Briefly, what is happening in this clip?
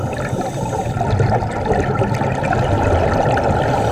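Steady, muffled rushing of water heard underwater during a scuba dive, swelling and fading a little without a clear rhythm.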